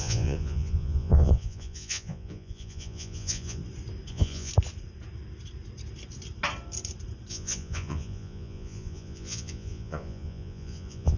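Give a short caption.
Small kitchen knife peeling the fibrous skin off a raw broccoli stalk: short, irregular cutting and scraping clicks as strips of skin are pulled away.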